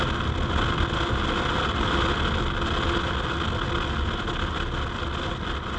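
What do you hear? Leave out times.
Honda Africa Twin's parallel-twin engine with wind and road noise while riding.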